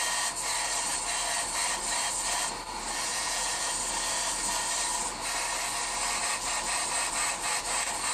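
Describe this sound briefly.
Belt sander running with the head of a steel bolt pressed against the moving abrasive belt, a steady grinding rasp of metal on the belt, with a few brief breaks as the part shifts.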